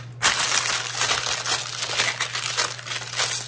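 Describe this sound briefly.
Parchment paper crinkling and rustling as it is handled in a tart shell, with dry rice rustling against the paper as it fills the shell and is pressed down by hand. A steady low hum runs underneath.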